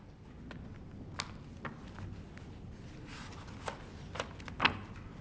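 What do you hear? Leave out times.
Papers rustling and pages being turned at a desk, with a handful of sharp clicks and taps.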